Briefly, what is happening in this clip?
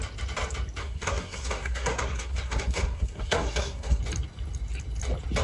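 A cat lapping water from a ceramic bowl.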